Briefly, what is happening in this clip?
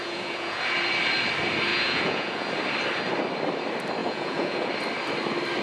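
Airbus A330-200's twin jet engines running at taxi power as the airliner turns onto the runway. A steady high whine sits over a broad even rumble, with a lower hum that comes and goes.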